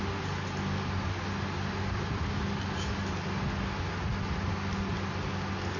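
A steady low hum, with a few faint clicks and taps as the metal valve body is handled.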